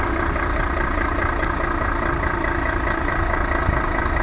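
Heavy truck's diesel engine running steadily at low revs.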